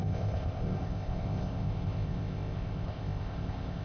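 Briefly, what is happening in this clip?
Steady low rumble inside a car's cabin: engine and road noise of a car under way.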